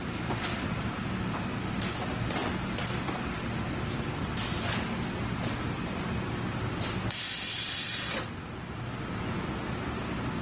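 A door slab turning on a rotating tilt table over steady shop machine noise, with several sharp clacks, then a loud burst of compressed-air hiss about seven and a half seconds in that lasts about a second.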